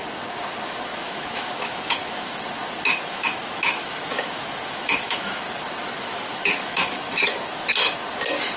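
Steel spacer rings clicking and clinking against the lathe spindle and its bearing as they are fitted by hand: scattered sharp metallic clicks, coming closer together and louder in the last few seconds.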